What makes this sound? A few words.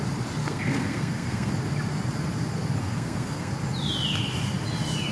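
animal squeaks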